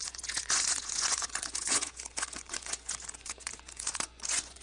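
Plastic wrapping on a box or pack of trading cards being torn open and crinkled by hand: a busy run of sharp crackles and crinkles.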